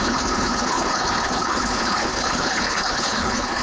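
Water pouring steadily from a hose into a plastic bucket as it fills.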